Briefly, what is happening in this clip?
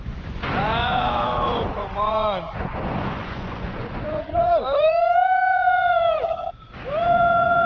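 People in flight yelling and screaming with excitement in several long, high cries.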